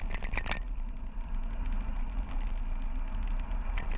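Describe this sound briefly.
Wind rushing over the camera microphone on a fast mountain-bike descent, with the bike rattling and knocking over a rough gravel road throughout.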